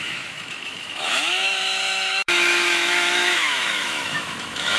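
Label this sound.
chainsaw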